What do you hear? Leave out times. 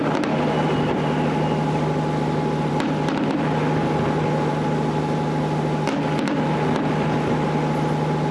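A steady motor drone with a constant low hum and a fainter higher tone, over people talking. A few sharp firework bangs break through now and then.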